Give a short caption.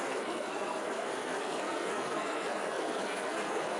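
Stream water rushing over rocks in a steady, even rush.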